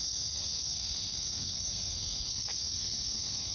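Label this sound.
cicada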